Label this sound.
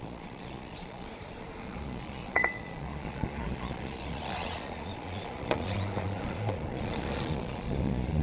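wind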